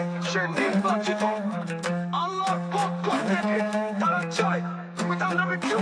Speech > Solo speech
A Bengali political commentary audio titled "সুদের সিংহাসনে কে", raising questions about the power structure behind interest-based financial systems. #0:12 starts the main dialogue. Ideal for awareness campaigns, political education, or sound sampling in multimedia projects.